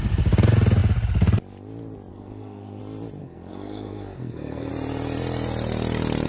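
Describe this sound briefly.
AJP PR7 dual-sport motorcycle ridden hard on dirt and sand, its engine revving up and down as the rider works the throttle and gears.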